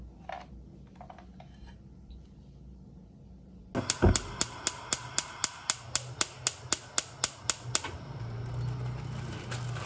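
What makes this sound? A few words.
gas stove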